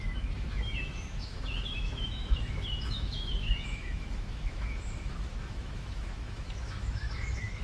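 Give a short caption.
Steady low background rumble with many short, high chirps of small birds scattered through it in clusters.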